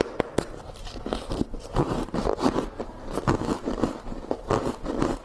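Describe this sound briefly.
A person biting and chewing a block of ice coated in matcha powder, with a continuous run of crisp crunches and crackles as the ice breaks between the teeth.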